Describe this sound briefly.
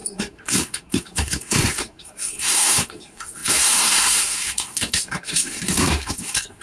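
A cardboard shipping box being opened by hand: flaps pulled back and cardboard and packing scraping and rustling in irregular bursts, with sharp knocks and taps between them.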